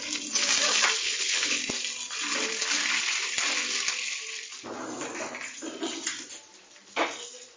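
Chicken pieces frying in hot oil in a pan, a steady sizzle that is loudest in the first half, with a couple of light clicks of a fork against the pan as the pieces are turned.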